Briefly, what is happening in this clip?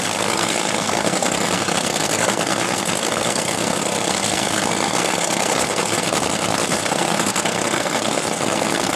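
Top Fuel dragster's supercharged nitromethane-burning V8 running steadily and loud during a pit warm-up.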